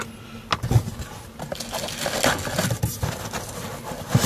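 Cardboard packaging being handled and opened: scattered rustling and light knocks, the sharpest a bit past halfway through.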